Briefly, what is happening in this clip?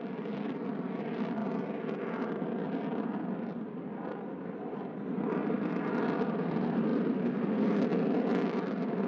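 Lockheed Martin F-35A fighter's single jet engine running in afterburner during display passes.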